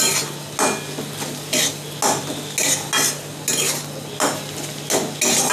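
Metal spatula scraping and knocking against a steel kadai, about two strokes a second at an uneven pace, as mashed-potato filling is stirred and turned to mix in roasted spice powder and dry it out.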